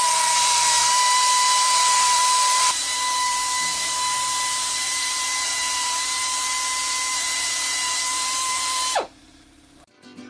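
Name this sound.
air polisher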